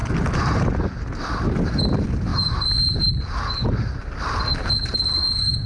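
Mountain bike descending a dirt forest trail, heard from a helmet camera: wind buffeting and the tyres and frame rattling over the ground make a constant rumble. A thin, high squeal from the disc brakes comes and goes several times as the rider brakes.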